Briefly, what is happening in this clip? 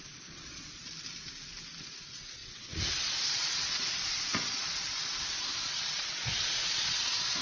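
Onion and garlic frying in olive oil in a pan, a steady sizzle.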